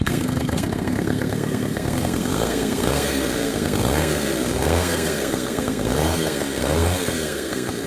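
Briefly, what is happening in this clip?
After a few faint clicks.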